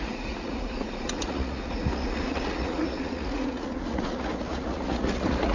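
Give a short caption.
Steady rumble with fast rattling clicks and wind on the microphone, from a bicycle ride over rough ground.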